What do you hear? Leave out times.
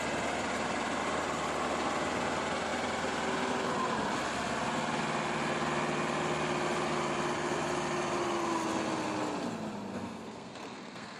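Zetor tractor diesel engine running hard as the tractor churns through deep mud.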